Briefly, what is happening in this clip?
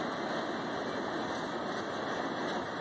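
Lake Superior & Ishpeming ore hopper cars rolling past on the rails: a steady, loud rumble of steel wheels on track.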